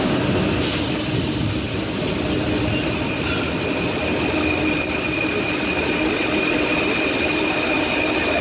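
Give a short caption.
Paris Métro MF01 train on Line 5 pulling into a station and braking to a stop: steady running noise with a whine and squealing steel wheels.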